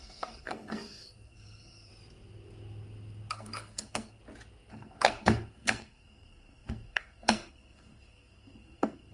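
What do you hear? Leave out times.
Bosch Tassimo Vivy 2 capsule machine ending a milk T-disc cycle: a soft hiss.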